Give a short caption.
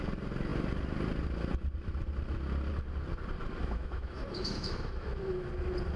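Go-kart engine heard from on board, running steadily as the kart is driven round the track.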